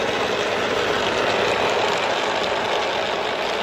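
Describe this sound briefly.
Hamilton Beach countertop blender running steadily at speed, its motor and blades churning a thick drink of oats, peanuts and liquid.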